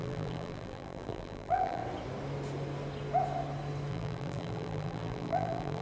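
Steady electrical hum of a Stadler FLIRT electric multiple unit running slowly at the platform, dropping out briefly about half a second in. Three short hooting tones, each sliding up quickly and then holding, come over it about every two seconds and are the loudest sounds.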